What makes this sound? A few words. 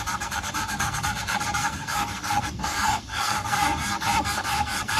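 pencil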